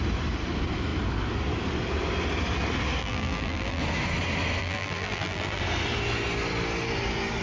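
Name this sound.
fire engine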